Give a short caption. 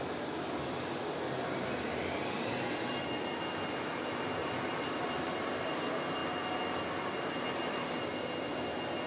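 Automatic pipe-drilling machine and its drives running with a steady rushing noise.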